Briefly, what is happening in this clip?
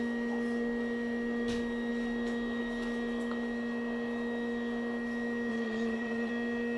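Steady background hum.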